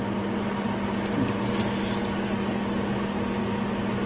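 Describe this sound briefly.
Steady electrical hum with fan-like hiss from workbench equipment, with a few faint light clicks of a soldering iron and tweezers touching a circuit board.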